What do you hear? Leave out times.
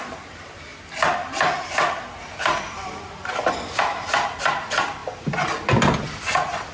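A crinkle-cut knife chopping raw potatoes into wavy wedges on a wooden cutting board.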